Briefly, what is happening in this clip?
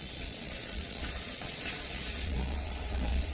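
A few sharp knife chops on a cutting board as a head of romaine lettuce is cut.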